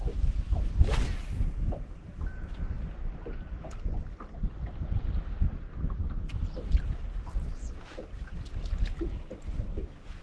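Wind buffeting the microphone in gusts on an open boat, with scattered small knocks and water slaps. There is one louder rushing gust about half a second in.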